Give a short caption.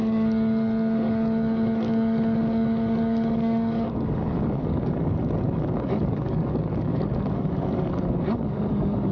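Norton RCW588 twin-rotor Wankel rotary engine heard on board at full throttle.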